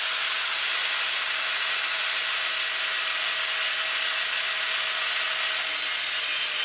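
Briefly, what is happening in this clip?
Electric angle grinder with a cut-off disc cutting into a chair frame.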